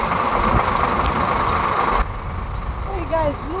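Low engine rumble from vehicles idling in stalled traffic, under a loud rushing hiss that cuts off suddenly about two seconds in. A woman starts talking near the end.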